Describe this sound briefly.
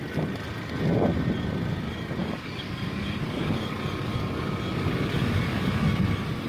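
Motorcycle engine running at low speed on a rough, wet dirt road. The engine note rises and falls several times with the throttle.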